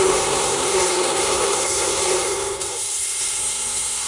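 Gravity-feed air spray gun hissing steadily as compressed air atomises paint. A steady hum with a tone runs under it for about the first three seconds, then stops.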